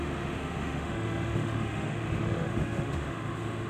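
Two diesel farm tractors running steadily under load: a Mahindra Arjun 605 DI towing a Swaraj 744 and its loaded trolley through mud. The drone holds steady and eases off slightly toward the end as they pull away.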